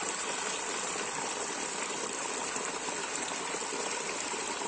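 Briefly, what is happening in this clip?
Shallow stream water splashing over rocks in a small cascade, a steady, even rush of flowing water.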